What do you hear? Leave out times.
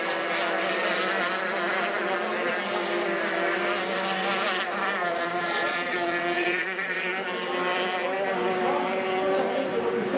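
Formula 350 racing hydroplanes' outboard engines running at full throttle, a loud, steady engine whine made of several tones that drift up and down in pitch as boats pass.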